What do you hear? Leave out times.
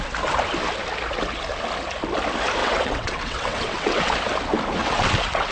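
Shallow river water splashing and rushing, with many small irregular splashes as a cast net is hauled in by hand.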